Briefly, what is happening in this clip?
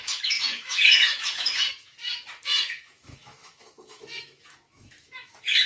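Domestic canary singing.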